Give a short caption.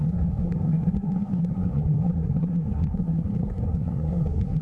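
Steady, loud low rumble of wind and road vibration on a bicycle-mounted action camera while riding along a paved bike path.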